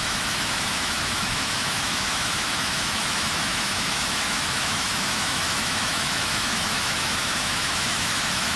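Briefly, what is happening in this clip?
Water rushing down a dam's concrete spillway through raised shutter gates, a flood release after heavy rain: a steady, even rush of falling and churning water that does not change.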